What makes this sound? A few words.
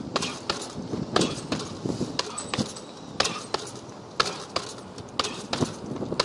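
punching bag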